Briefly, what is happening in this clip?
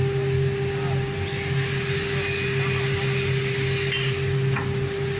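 ATC CNC router running with its spindle not cutting: a steady whine over a low hum that pulses on and off.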